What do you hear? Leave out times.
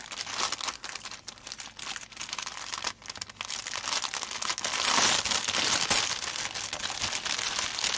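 Plastic packaging rustling and crinkling as a stamped cross stitch kit is handled and unwrapped.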